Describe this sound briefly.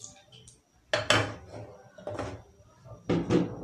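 Metal kitchenware clattering on a gas stove: a few sharp knocks of a spoon and pan.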